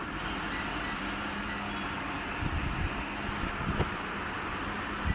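Steady background whirr with a low hum, and a few light knocks.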